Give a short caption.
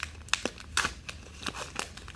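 Foil wrappers of 2019 Topps Allen & Ginter baseball card packs being torn open and crinkled by hand, an irregular run of crackling and tearing.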